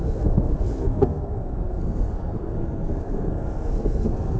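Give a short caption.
Steady rumbling noise of a DN iceboat sailing across smooth ice: the runners running over the ice mixed with wind buffeting the microphone.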